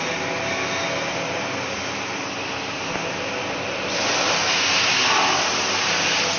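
An aluminium-profile CNC machining center runs in a workshop, giving a steady mechanical hum with several steady tones. About four seconds in, a loud high hiss starts suddenly and keeps going.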